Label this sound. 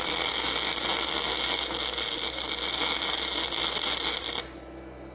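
welding arc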